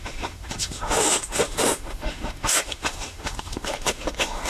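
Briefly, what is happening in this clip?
Close-miked eating.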